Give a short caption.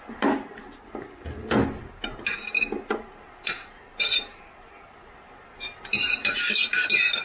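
Knife and fork clinking and scraping on a dinner plate while cutting up food, in scattered sharp clicks.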